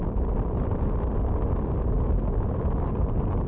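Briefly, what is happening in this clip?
Wind blowing hard across the microphone: a loud, steady rumble with no breaks.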